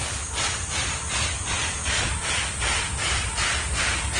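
JNR Class C11 steam tank locomotive (No. 325) approaching under steam, its exhaust chuffing in an even beat of about four a second over a low rumble, growing louder as it nears.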